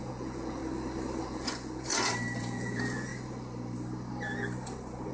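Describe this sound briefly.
John Deere 17D mini excavator's diesel engine running steadily while the bucket handles logs, with several sharp knocks of the bucket and logs striking wood.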